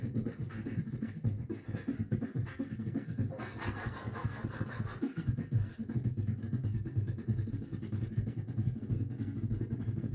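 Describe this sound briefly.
Freestyle beatboxing into a handheld microphone.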